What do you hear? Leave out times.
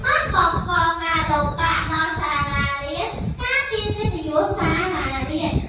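A young girl's voice speaking Khmer into a microphone, delivering a speech with only brief pauses between phrases.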